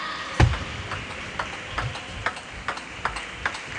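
Table tennis ball clicking back and forth off bats and table in a rally, roughly every half second, with one heavier thump about three-quarters of half a second in. There is a short squeak near the start, over the steady hum of a sports hall.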